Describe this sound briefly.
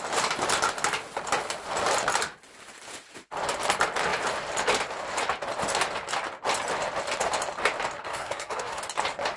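Lava rocks poured from plastic bags into the steel burner pan of a propane fire pit table, clattering and rattling against the metal and each other in a dense stream, with the plastic bag crinkling.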